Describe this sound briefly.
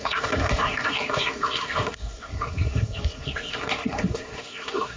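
Chickens clucking.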